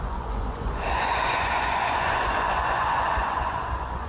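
One long, audible breath from a person holding a qi gong posture, beginning about a second in and lasting about two and a half seconds, over a low steady rumble.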